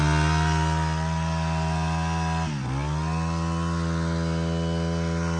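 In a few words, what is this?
brush cutter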